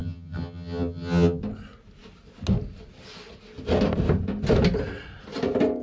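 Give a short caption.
Sheet-metal furnace blower housing scraping and bumping against the cabinet as it is worked back into place, in a series of irregular rubs and knocks.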